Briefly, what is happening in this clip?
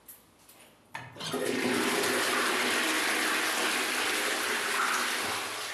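Wall-hung toilet with a concealed cistern being flushed from its chrome push-plate.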